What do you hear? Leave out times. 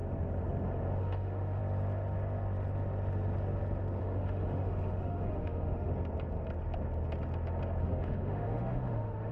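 Side-by-side UTV engine running steadily while driving on a dirt trail, with tyre and gravel noise.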